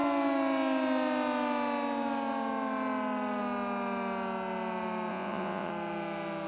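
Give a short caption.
Federal Signal 2T22A dual-tone electromechanical outdoor warning siren winding down, its pitch falling slowly and steadily as the rotor coasts to a stop.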